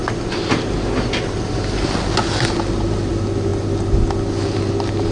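Shop room tone: a steady electrical hum with a few small, scattered clicks and knocks.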